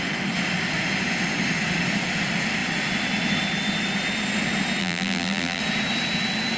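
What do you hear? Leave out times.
Eurocopter EC 155 helicopter's twin turboshaft engines running up on the ground, the main rotor spinning up. A turbine whine rises slowly and steadily in pitch throughout, over the steady rush of the engines and rotor.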